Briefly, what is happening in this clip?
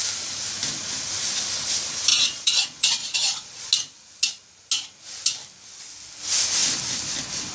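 Instant noodles blanching in hot water in a steel wok: a steady bubbling hiss.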